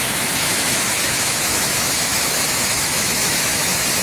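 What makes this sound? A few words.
spillway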